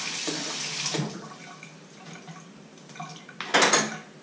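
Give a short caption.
Washing up by hand at a stainless steel kitchen sink.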